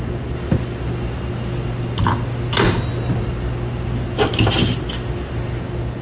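A few light clicks and taps from hands handling the wire and solder while a wire splice is being soldered, the sharpest about three seconds in, over a steady low hum.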